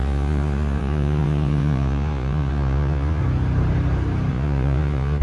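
Steady low mechanical hum with a few fixed droning pitches, like a machine running in a workshop. Near the end a much louder low rumble starts abruptly.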